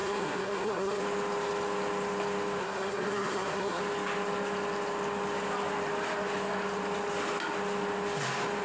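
Steady machine hum in a kitchen, with several sharp clinks and scrapes as a plate scoops cooked rice out of a large metal pot and drops it onto a steel serving platter. The loudest clink comes near the end.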